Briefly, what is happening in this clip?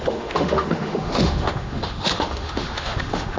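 Wind buffeting the microphone over choppy water that slaps and laps against the hull of a fishing kayak, with frequent sharp, irregular slaps.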